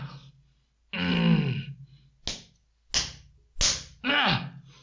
Sound effects > Human sounds and actions
Fighting Sounds
Me, pretending fight sounds.
agression, angry, fighting